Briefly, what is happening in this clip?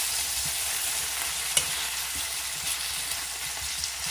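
Chicken breast pieces frying in oil in a pan, sizzling steadily while they are stirred with wooden chopsticks, with a few sharp clicks.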